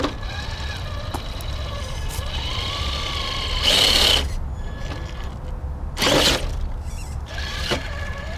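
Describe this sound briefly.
Traxxas TRX-4 Sport RC crawler's electric motor and geartrain whining, the pitch rising and falling with the throttle.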